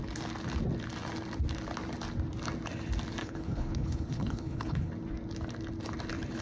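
White padded plastic mailer crinkling and rustling, with scattered small crackles, as hands pick and pull at its sealed opening.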